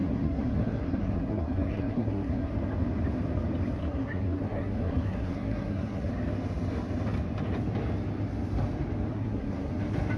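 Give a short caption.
Diesel engines of two tracked excavators running steadily under load as they dig and push earth.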